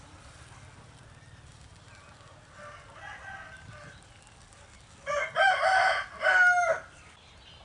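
A rooster crowing once, about five seconds in, a drawn-out call in several pulses that bends down in pitch at the end. A fainter, more distant call comes a couple of seconds before it.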